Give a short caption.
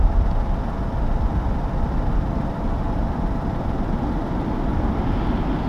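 Military Land Rover Defender's diesel engine and tyres on a gravel track as it drives past.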